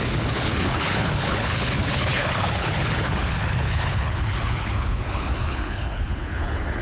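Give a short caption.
A jet airliner's engines running loud and steady, a dense roar of noise.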